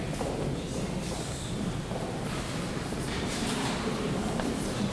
Royal Academy of Arts, Burlington House, Piccadilly, Mayfair, London, UK - Charles I: King and Collector Exhibition, Royal Academy of Arts.
Recorded walking through the Royal Academy Charles I: King and Collector exhibition.
Recorded on a Zoom H2n